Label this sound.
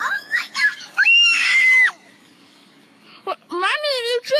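child voice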